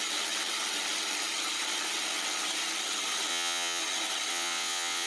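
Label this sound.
diamond chainsaw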